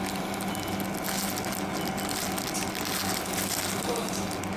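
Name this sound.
plastic gloves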